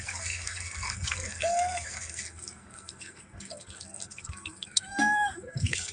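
Two short arched calls from rhesus macaques, a faint one about one and a half seconds in and a louder one about five seconds in. They sound over a steady hiss and low hum, with a few light knocks.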